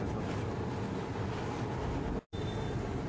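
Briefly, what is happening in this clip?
Steady road and engine noise inside a moving car's cabin, with some wind noise on the microphone.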